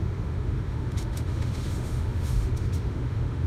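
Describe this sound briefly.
Car moving slowly, a steady low rumble of engine and tyres heard from inside the cabin, with a few faint clicks.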